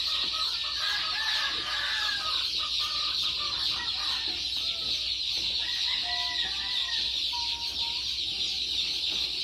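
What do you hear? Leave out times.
A dense, steady chorus of many chicks peeping in a brooder.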